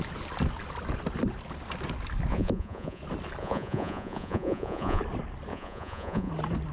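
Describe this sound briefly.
Kayak being paddled: irregular splashes and knocks from the paddle, with wind on the microphone.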